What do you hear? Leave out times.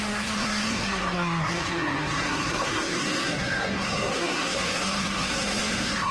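Race car engine held at high revs, its note swinging slowly up and down, with tyres squealing continuously over it, as in a drift run.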